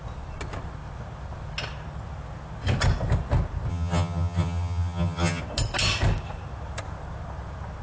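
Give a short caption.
Steel hitch mount being worked into a vehicle's receiver tube.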